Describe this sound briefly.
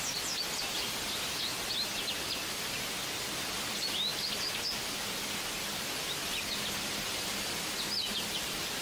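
Forest ambience.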